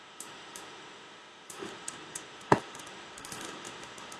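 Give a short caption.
Scattered light clicks of a computer keyboard and mouse, in irregular clusters, over a steady hiss.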